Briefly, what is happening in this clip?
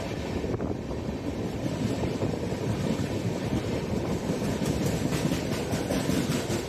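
Two passenger trains passing each other at speed on adjacent tracks, heard from aboard one of them: a loud, steady rush of wheels on rail with rapid clatter over the rail joints.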